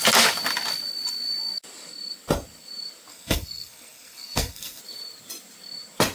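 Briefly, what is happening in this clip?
An insect chirping steadily in fast pulses.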